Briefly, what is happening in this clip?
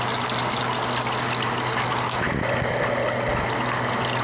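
Steady trickling water running into a garden koi pond.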